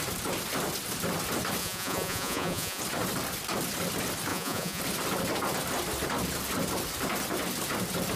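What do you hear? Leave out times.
Rain falling on a roof: a faint, steady patter with irregular sharper ticks of single drops striking.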